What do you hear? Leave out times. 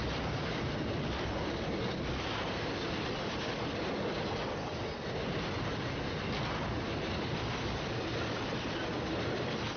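Intermodal freight train cars loaded with truck trailers rolling past close by: a loud, steady rumble of steel wheels on rail with continual clickety-clack.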